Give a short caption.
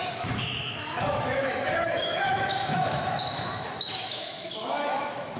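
Basketball game on a hardwood gym floor: the ball bouncing and players moving, with players' shouts and calls throughout, in a large gymnasium hall.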